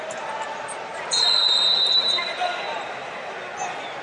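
A long, high whistle blast starts about a second in and lasts about two seconds, over a steady babble of voices that echoes in a large wrestling hall.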